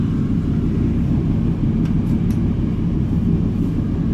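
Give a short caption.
Zanussi TC 7102 tumble dryer running with its drum turning: a steady low rumble.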